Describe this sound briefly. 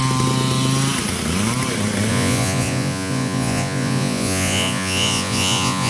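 Stihl two-stroke chainsaw ripping lengthwise through a log to cut boards.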